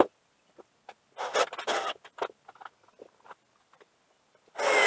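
Cordless drill driving screws to fix a metal draw latch to a wooden box lid: a short run about one and a half seconds in and another with a steady motor whine near the end, with light clicks and taps of the latch and screws being handled in between.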